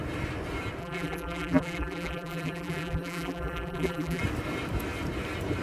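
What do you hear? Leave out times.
Wind on the microphone and tyre rumble as a beach cruiser bicycle rolls along an asphalt road, with a few small knocks.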